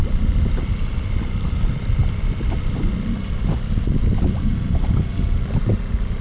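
Wind buffeting the microphone over choppy sea, with water splashing and lapping around a small boat.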